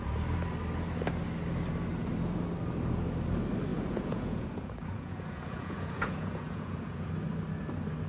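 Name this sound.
backhoe loader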